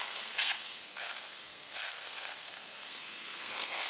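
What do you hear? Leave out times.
Garden-hose pressure-washer wand spraying a jet of water onto a wooden chicken roost: a loud, steady hiss with a few brief dips as the spray moves over the wood.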